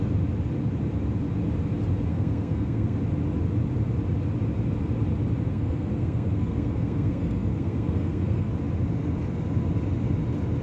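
Steady cabin noise of a jet airliner in flight, heard from a window seat beside the turbofan engine: a constant low rumble of engine and airflow with a faint steady whine above it.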